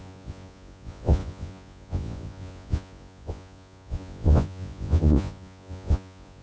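Wind gusting across the camera's microphone: irregular low rumbling thumps, strongest about four and five seconds in.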